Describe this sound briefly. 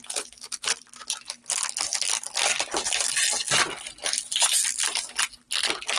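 Plastic wrapping on a small trading-card binder being picked at and torn open by hand, crinkling and tearing in irregular bursts as it resists.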